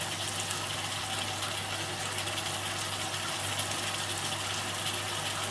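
Honey caramel sauce cooking in a roasting pan on the stove: a steady, even hiss over a low hum.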